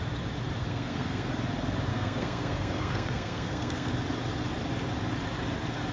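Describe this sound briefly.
Steady outdoor background noise: a continuous low rumble with hiss over it.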